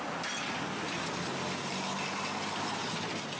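Road traffic passing close by: tyre and engine noise swells about half a second in and fades toward the end.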